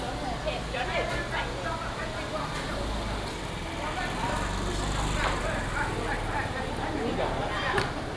北埔公有零售市場, Beipu Township - Traditional market
Traditional market, Traffic sound, Morning in the area of the market, bird sound, Binaural recordings, Sony PCM D100+ Soundman OKM II